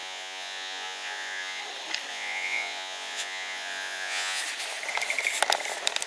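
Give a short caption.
Outdoor woodland ambience.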